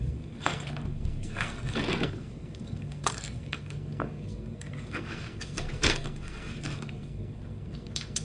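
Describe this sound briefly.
Akoya oyster shells clattering against one another and against a glass bowl as they are rummaged through and picked out.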